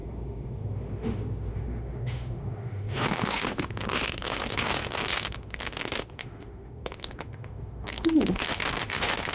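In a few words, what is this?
plastic wrapper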